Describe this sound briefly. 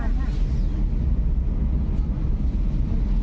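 Inside a moving car on a rain-wet road: a steady loud low rumble of engine and tyres with a hiss of spray and wind.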